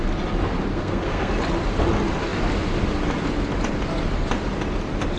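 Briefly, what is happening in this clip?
High-reach demolition excavator working its crusher jaws on a concrete building: a steady low rumble of machinery, with crunching concrete and a few faint cracks and knocks.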